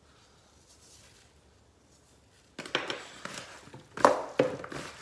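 Hands rubbing salt and spices into raw chicken wings in a plastic bowl: irregular wet squishing and rustling that starts about two and a half seconds in, after a quiet stretch.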